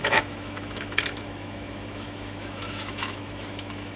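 A few short clicks and knocks of hard plastic and small metal parts being handled during a computer teardown: one near the start, one about a second in and a fainter one about three seconds in, over a steady low electrical hum.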